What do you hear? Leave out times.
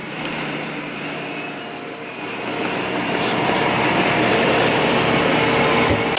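Handling noises as a plastic-wrapped glass plate is carried to a refrigerator and set on a shelf: scattered clicks and knocks.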